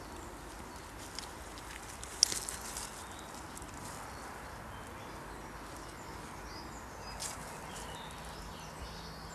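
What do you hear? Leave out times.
Woodland birds chirping and singing in short phrases over a faint outdoor background.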